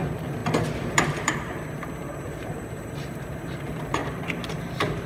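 Steady low hum of a running monofilament bobbin winder line, with a handful of sharp clicks and knocks as bobbins are handled and fitted onto the winder spindles, the loudest about half a second in.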